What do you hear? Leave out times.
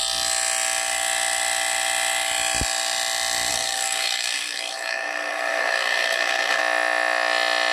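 Vintage Emhart Kwikset 357 (Pyrotector Smoke Sentinel) smoke detector's mechanical vibratory horn buzzing on straight 120 V AC, a steady 60-hertz smoke-detector buzz with many overtones.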